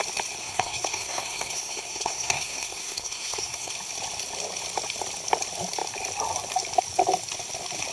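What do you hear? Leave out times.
Underwater ambience picked up by a camera in a waterproof housing: a steady hiss with scattered sharp clicks and short higher blips.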